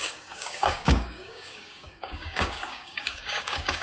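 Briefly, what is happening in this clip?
Hands opening a cardboard baseball card box and pulling out foil-wrapped card packs, setting them down on a desk: rustling and crinkling with several sharp knocks as the box and packs hit the desktop.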